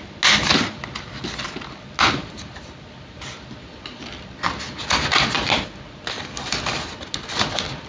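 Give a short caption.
Sticker pieces being peeled off a stiff paper sticker sheet, and the sheet and paper plate being handled.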